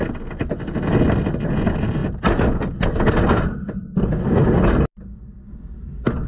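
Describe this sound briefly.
Dishwasher rack and door being handled right next to the camera: rattling, knocks and thunks.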